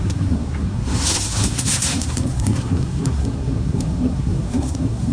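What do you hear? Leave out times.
Handling noise of a stainless steel watch bracelet turned in the fingers: scattered light clicks.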